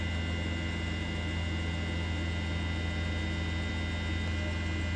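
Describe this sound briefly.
Steady, unchanging drone of a helicopter heard from on board: a strong low hum with several steady higher tones over it.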